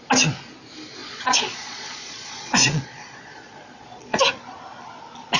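A man making five short, sharp cough-like bursts with his mouth, about a second apart.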